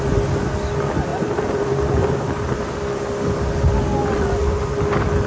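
Speedboat running fast over choppy sea: a steady engine drone with water rushing past the hull and wind buffeting the microphone, and a single thump about three and a half seconds in.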